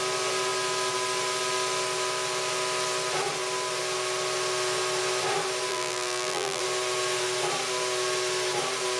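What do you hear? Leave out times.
Mercedes AMG W07 Hybrid Formula 1 car's 1.6-litre turbocharged V6 hybrid power unit running at a steady high idle while stationary.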